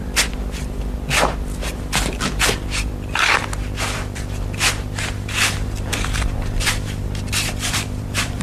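Hands digging and scraping in sand: a string of short, irregular scratchy strokes, about two a second, the loudest about three and a half seconds in.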